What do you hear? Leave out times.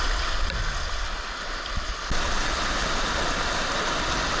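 Rushing river water, a loud, steady noise.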